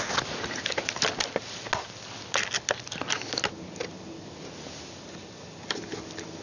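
Sharp clicks and knocks of a wooden board being set against a wooden frame and a one-handed bar clamp being squeezed tight, the loudest about one to one and a half seconds in. They stop about three and a half seconds in.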